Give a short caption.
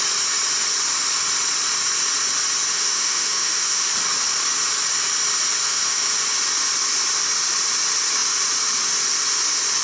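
Steady, high-pitched hiss of an Er,Cr:YSGG Waterlase dental laser working with its air-water spray during gum surgery.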